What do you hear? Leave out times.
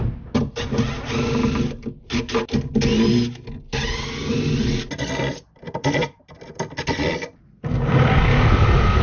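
Short, broken bursts of power-tool and workshop noise, including cordless impact driver runs on cabinet panels.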